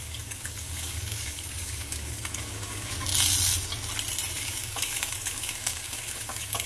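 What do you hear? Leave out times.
Semolina appe sizzling gently in an appe pan as they are turned one by one, with soft scrapes and clicks of the utensil against the pan.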